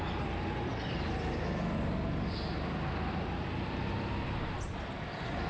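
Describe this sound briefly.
Go-kart engine running hard, heard onboard with wind noise.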